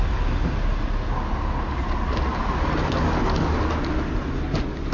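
Mobility scooter driving along: a low, steady rumble with a faint electric motor whine, and two sharp knocks near the end.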